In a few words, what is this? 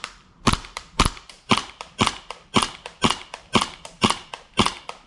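airsoft pistol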